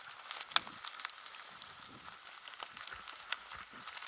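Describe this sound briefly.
Mountain bike rolling fast over dry fallen leaves and twigs: a steady rustling hiss of tyres in the leaf litter with constant crackles, clicks and rattles from the bike.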